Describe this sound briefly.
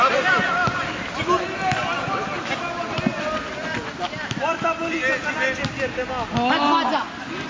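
Players' voices calling out during play, with a few sharp thuds of a football being kicked.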